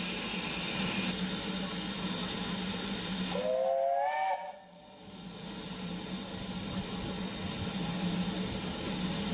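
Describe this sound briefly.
BR Standard Class 4 2-6-0 steam locomotive standing with a steady hiss of steam.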